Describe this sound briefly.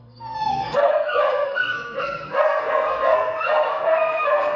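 Dogs in a kennel barking and yelping almost without pause.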